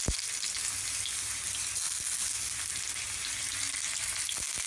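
Hot olive oil sizzling in a non-stick pan as marinated stuffed mushrooms, capsicum and tomato pieces are laid in, the sizzle flaring as pieces land. Two sharp knocks just after the start and a few lighter taps near the end.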